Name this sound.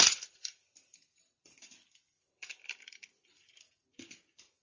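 string launcher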